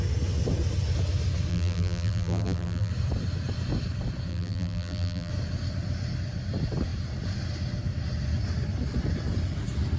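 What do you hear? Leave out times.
Covered hopper cars of a grain train rolling past on the rails as the train pulls out: a steady low rumble with scattered short clicks and clanks from the wheels.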